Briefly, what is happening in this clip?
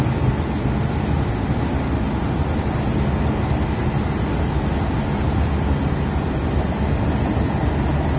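Steady low rumble of a ship's engines heard from on deck while the ship is under way.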